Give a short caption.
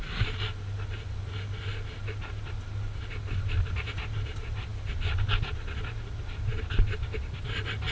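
A vehicle's engine drones low while it creeps along a narrow sandy trail, heard from outside the body.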